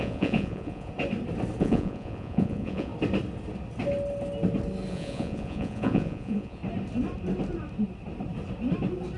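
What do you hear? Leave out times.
Electric commuter train running at speed, heard from inside the passenger car: a steady rumble of wheels on rail with irregular clicks from the rail joints.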